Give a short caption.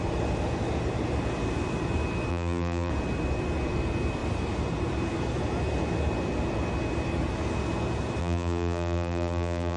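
Jet airliner's turbines running steadily on the apron: a loud, even drone with a constant high whine over it.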